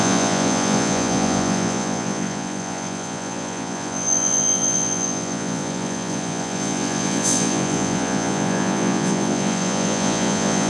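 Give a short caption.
Single-deck bus pulling away and receding.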